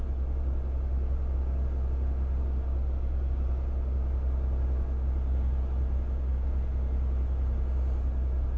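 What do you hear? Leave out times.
Inside the cab of a Volvo FH12 480 truck under way: the straight-six diesel drones steadily under the road and tyre noise.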